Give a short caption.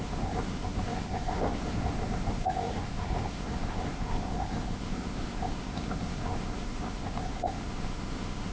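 Pond water heard through a submerged camera.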